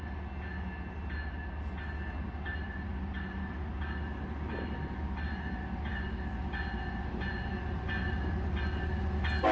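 Approaching Canadian Pacific diesel freight train: a steady low diesel rumble growing slowly louder as it nears, with a bell ringing about twice a second throughout. Near the end a short horn blast sounds.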